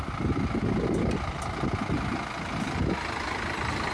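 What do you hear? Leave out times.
Scania fire truck's diesel engine running as the truck pulls slowly out of the station and onto the road.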